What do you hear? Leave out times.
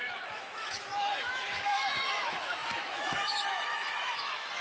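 A basketball being dribbled on a hardwood court, a run of sharp bounces, with sneakers squeaking on the floor and voices in the arena around it.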